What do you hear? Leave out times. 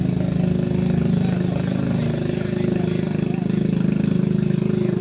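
Vintage tractor engine idling steadily and close by, with a fast even firing pulse.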